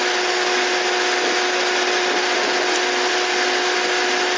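Steady machine hum with an even hiss, and a click at the start followed by a few faint ticks.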